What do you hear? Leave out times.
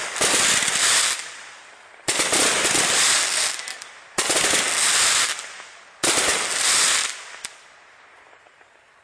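1.4G consumer aerial fireworks bursting overhead: several waves of loud bursts with dense crackling, each starting sharply.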